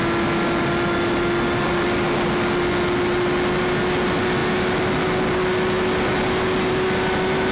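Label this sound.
motorcycle engine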